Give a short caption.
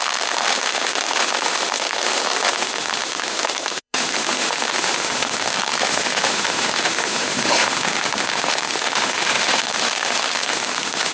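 Steady rain falling on forest foliage, a dense hiss flecked with the patter of single drops.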